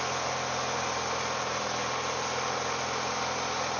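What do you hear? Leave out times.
Zero-turn mower engine running steadily, driving a homemade bandsaw mill whose tire-wheels and pulleys spin; an even, unbroken mechanical drone.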